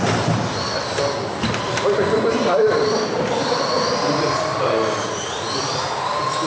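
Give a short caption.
Several electric RC model cars racing on a hall track, their motors and drivetrains whining in pitches that keep rising and falling as they accelerate and brake.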